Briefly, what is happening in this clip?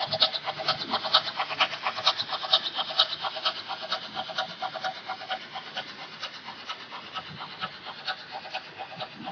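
Märklin HO model freight train, hauled by a BR 50 steam locomotive, running past on the layout: a fast, even clatter of wheels over the track with a steady motor hum.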